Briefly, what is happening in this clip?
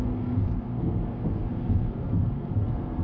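Steady road noise inside a moving car's cabin: a low tyre and engine rumble at highway speed.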